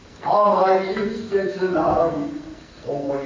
The beginning of a strange performance.